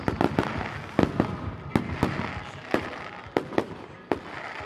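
A fireworks display: aerial shells bursting with sharp bangs at irregular intervals, more than a dozen in five seconds, with a hiss of sparks between them.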